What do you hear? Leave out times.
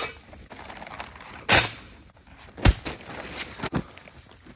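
Handling a packed canvas bell tent and its pole bag on a foil tarp.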